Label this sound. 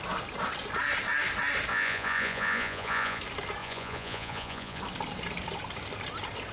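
duck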